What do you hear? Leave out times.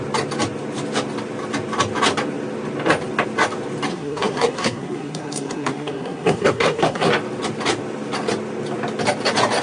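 Long-handled scraper scraping leftover foam off a fiberglass boat hull bottom in repeated bursts of short strokes, over a steady background hum.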